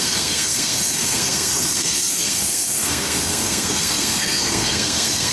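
Coal hopper cars of a freight train rolling past with a steady rumble and a high hiss and squeal from the wheels on the rails, while CSX diesel locomotives move slowly alongside.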